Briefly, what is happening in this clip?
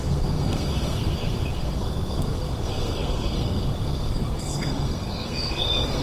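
Many birds chirping and calling over a steady high-pitched whine and a low rumble.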